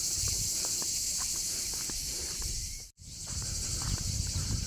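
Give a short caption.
Dense, steady high-pitched shrilling of insects.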